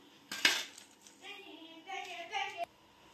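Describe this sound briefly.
A steel bowl clinks against the pot rim.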